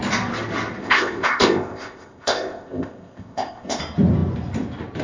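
Irregular light knocks, clicks and scraping of light-gauge steel studs and track being handled in the framing.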